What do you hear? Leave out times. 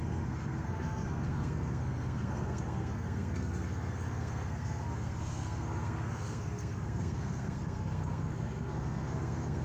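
Car engine and road noise heard from inside the cabin while driving, a steady low drone.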